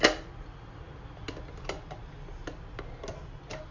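Glass pot lid with a metal rim clicking and tapping against a stainless steel sink: one sharper knock just after the start, then a scatter of light taps.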